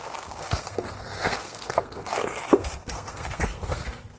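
Black plastic bubble wrap and plastic packaging rustling and crinkling as a parcel is unwrapped by hand, with irregular sharp crackles.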